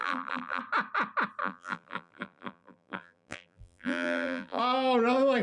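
Laughter in quick 'ha-ha' pulses that slow down and fade over about three seconds, followed by a single sharp click and then a voice near the end.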